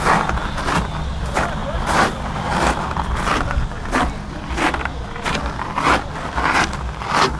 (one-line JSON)
{"title": "Croatia, Zrce, Kolan - sand on wood", "date": "2012-06-19 15:00:00", "latitude": "44.54", "longitude": "14.92", "altitude": "1", "timezone": "Europe/Zagreb"}